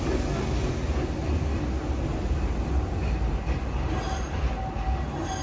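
Walt Disney World Railroad train running, heard from aboard: a steady low rumble of wheels on track, with high-pitched wheel squeals twice, about three and a half and five seconds in.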